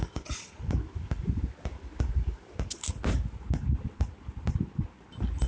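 Close-up handling noise: irregular low thumps, rubs and clicks as a hand and phone brush against a cat and a bedspread, with a sharper rustle about two and a half seconds in.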